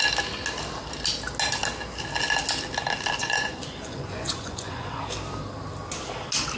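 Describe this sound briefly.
Metal spoon clinking against a glass bowl of chè with crushed ice as it scoops and stirs, in repeated short ringing clinks in two busy spells.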